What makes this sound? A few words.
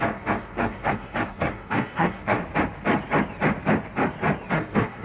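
steam locomotive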